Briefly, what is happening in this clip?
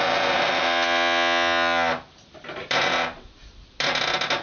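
Heavy sandstone door grinding out a loud, pitched groan as it swings, stone rubbing on stone. It sounds in stretches as the door is pushed.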